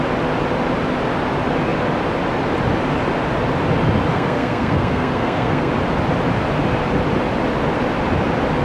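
Steady rushing rumble of a train approaching through a subway tunnel, still out of sight, with a few faint steady tones over the noise.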